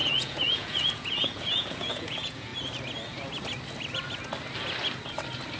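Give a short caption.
A brood of ducklings peeping.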